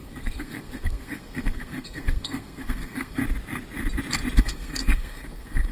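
Footsteps walking on an asphalt road, with clothing and gear rustling close to the microphone, and a few light clinks about four to four and a half seconds in.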